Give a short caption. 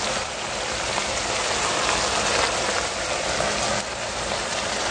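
Pork ribs braising in a thick soy-based sauce, bubbling and sizzling in a pot with a dense, steady crackle.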